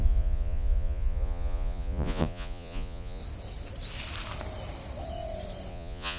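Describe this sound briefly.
Countryside ambience: insects keep up a steady high drone, with a few short bird chirps.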